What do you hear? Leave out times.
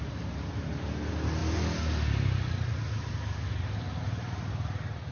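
Motor vehicle noise.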